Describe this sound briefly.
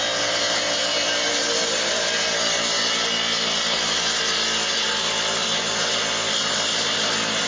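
A homemade rail-mounted sawmill cutting wood, its motor and blade running steadily through the cut.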